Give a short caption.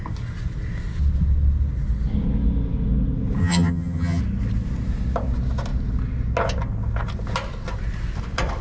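Scattered light metal clicks and clinks as an open-end wrench tightens the flexible brake hose's fitting into a front disc brake caliper, with the hose being handled, over a steady low rumble.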